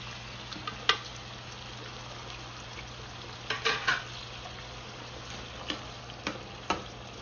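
Sardines and olive oil sizzling steadily in a hot stainless steel sauté pan. Sharp metal clinks of a spoon against the tin and the pan come about half a second in, in a cluster around three and a half seconds in, and a few more times near the end.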